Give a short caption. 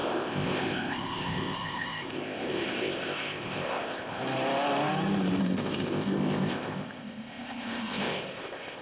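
Film soundtrack of a Lotus Esprit sports car's engine revving hard, its pitch climbing and falling with the gears, under heavy road noise. A helicopter is mixed in at times.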